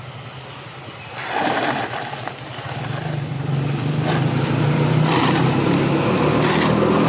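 A motor engine running steadily at low pitch, growing louder through the second half, with several short bursts of noise over it.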